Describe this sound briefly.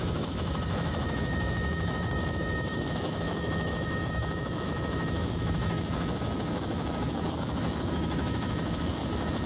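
Helicopter rotor and engine noise heard from inside the cabin: a steady, loud drone with a thin, high, constant whine over it.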